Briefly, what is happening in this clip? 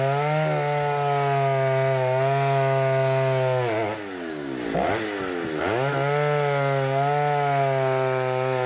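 Vintage Stihl 08S two-stroke chainsaw, with a 17-inch bar and new chain, running at full throttle while cutting through a solid hardwood log.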